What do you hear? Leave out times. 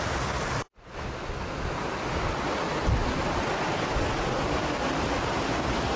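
Loud, steady rush of a waterfall close up, water pouring down a rock face and splashing onto stones.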